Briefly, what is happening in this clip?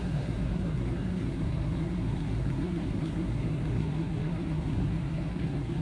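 Honda HSS928 tracked two-stage snowblower's single-cylinder engine running steadily while the machine clears wet, slushy snow.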